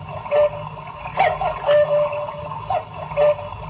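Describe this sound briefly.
German cuckoo clock striking the hour: the mechanism clicks and whirs as it starts.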